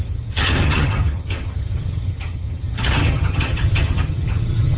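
Steel ball screw being turned by hand in steel V-blocks to check its runout: two short metal-on-metal scraping rubs, about a second in and again about three seconds in, with a low hum that grows louder in the second half.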